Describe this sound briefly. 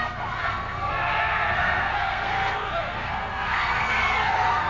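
Football crowd in the stands shouting and cheering, many voices overlapping at a steady level.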